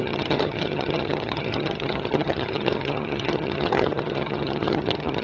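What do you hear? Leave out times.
Steady wind rush over an action camera's microphone, mixed with the rolling noise of mountain bike tyres on a paved lane while riding.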